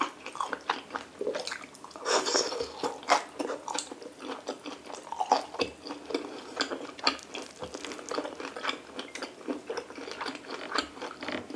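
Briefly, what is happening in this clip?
Close chewing and biting sounds of a person eating kimchi stir-fry and rice: a dense run of small clicks and crunches.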